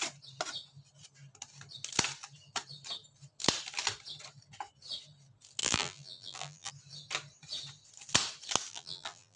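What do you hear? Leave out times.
Old ceiling board being broken and snapped by hand into smaller pieces.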